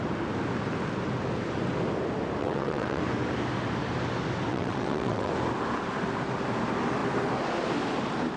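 Steady rushing outdoor noise of wind on the camcorder microphone, with passing street traffic underneath.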